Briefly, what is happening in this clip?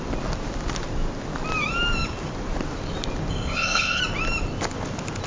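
Bird calling in short clusters of arched, whining notes, two or three at a time, over scattered clicks of footsteps on a bush track.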